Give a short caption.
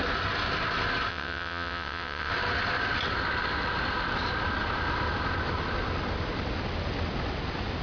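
Diamond saw cutting through a glass tube turning in a lathe chuck, lubricated with WD-40.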